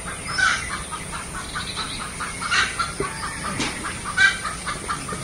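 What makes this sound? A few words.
chicken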